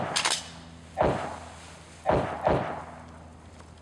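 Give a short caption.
Gunshots.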